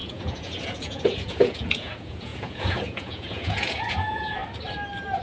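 Eating sounds: chewing, lip-smacking and small clicks from people eating with their hands. A bird calls in the background about three and a half seconds in, one held note lasting about a second and a half.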